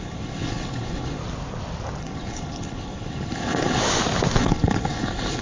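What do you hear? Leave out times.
Hands unhooking a small perch from a jig, with faint rustling of winter clothing.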